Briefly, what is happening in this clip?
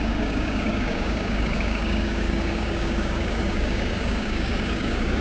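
Steady low rumble of a vehicle engine running close by, over general city street noise.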